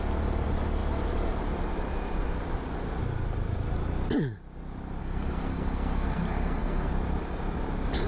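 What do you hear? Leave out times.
Steady riding noise of a motor scooter on the move, picked up by a microphone inside the rider's helmet: a loud, even rush with the engine low underneath.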